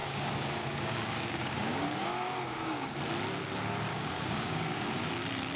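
Demolition derby cars' engines running together, one or more revving up and down several times over a steady low running note.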